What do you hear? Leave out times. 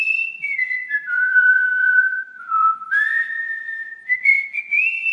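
A person whistling a slow tune as one clear line.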